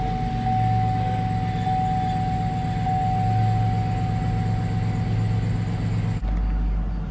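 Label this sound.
SUV engine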